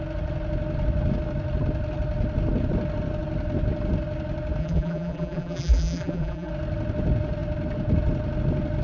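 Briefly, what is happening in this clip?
Mariner outboard motor running steadily at trolling speed, a constant hum with a low rumble.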